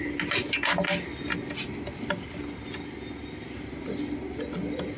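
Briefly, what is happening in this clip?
Scattered metal clicks and clinks as small two-stroke brush-cutter engine parts are handled.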